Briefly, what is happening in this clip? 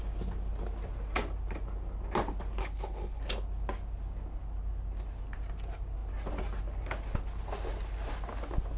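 Cardboard retail box being opened and handled by hand.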